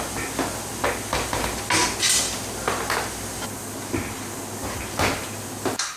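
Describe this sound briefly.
Irregular metal clinks and knocks as a roof-rack wind deflector and its mounting hardware are handled and fitted onto the rack, over a low background hum.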